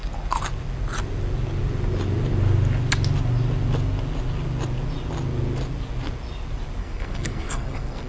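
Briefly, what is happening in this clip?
Close-up mouth sounds of a person eating shrimp in a lime and chili dressing: wet chewing and crunching with scattered sharp clicks.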